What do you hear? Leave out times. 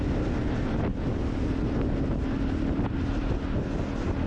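Wind rushing over the microphone of a motorcycle at speed, with the steady hum of its engine underneath.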